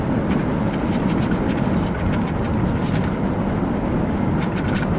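Silicone pastry brush stroking butter or oil across the bottom of a metal cake pan: faint, quick scratchy strokes in two runs, pausing about two-thirds of the way through.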